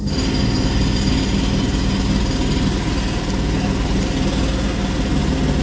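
Seasoned chicken with tomato, onion and scallion sizzling in hot oil in a pot, the sizzle starting suddenly about a third of a second in as the meat hits the oil and then holding steady. A low steady hum runs underneath.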